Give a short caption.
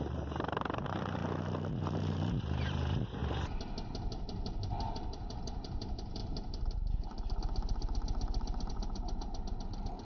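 Loud car-subwoofer bass, distorted and buzzing so that it resembles an engine: a stepping line of deep bass notes.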